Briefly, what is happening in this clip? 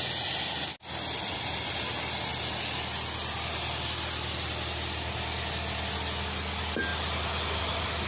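Edited workshop sounds: a steady low engine hum.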